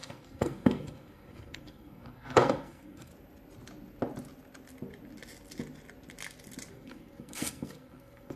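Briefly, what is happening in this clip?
Velcro straps being ripped apart and pressed down while fastened around a drone.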